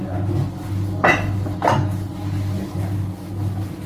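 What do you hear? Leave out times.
Dishes or cutlery clinking.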